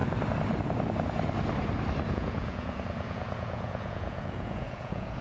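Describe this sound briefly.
Heavy-haul semi tractor-trailer passing close by.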